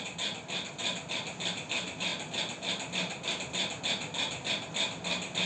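A steady mechanical hum from a small motor, with a fast, even pulse of about four beats a second.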